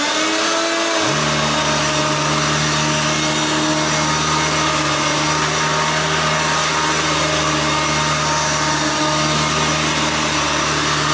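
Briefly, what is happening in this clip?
Hoover Turbomaster upright vacuum cleaner switched on.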